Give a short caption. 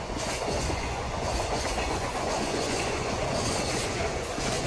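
A JR Freight EH500 electric locomotive hauling a long container freight train passes slowly.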